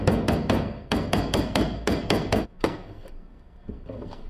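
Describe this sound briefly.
Bursts of rapid, light tool tapping during work on a sword's hilt fittings.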